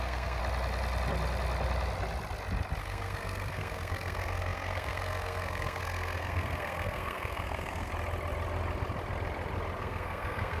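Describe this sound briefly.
Farmall 560 tractor engine running steadily while the Farmhand loader is raised.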